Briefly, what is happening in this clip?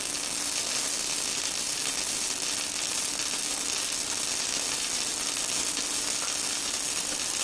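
Robotic MIG welding arc crackling and sizzling steadily as the torch runs a bead around a steel end plate.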